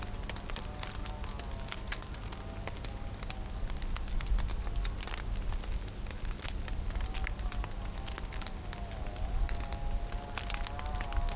Lithuania, Sirutenai, melting white frost
white frost melts and drips down from the bushes
16 December, 12:45